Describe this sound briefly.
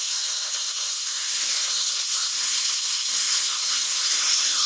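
Electric hand mixer running, its twin beaters whipping thick lingonberry semolina porridge in a glass bowl.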